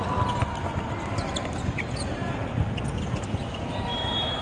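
Gym noise during a youth basketball game: a basketball bouncing on the hardwood court, with a few short high squeaks about one and a half to two seconds in, over a steady background hum of the hall.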